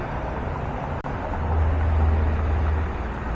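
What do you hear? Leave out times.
Downtown street traffic: a steady wash of passing cars and engines.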